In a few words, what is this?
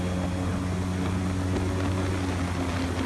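airboat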